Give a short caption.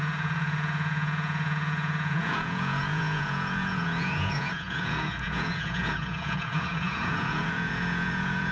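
Monster truck's supercharged V8 engine running hard through a run, revving up and dropping back again and again as the throttle is worked.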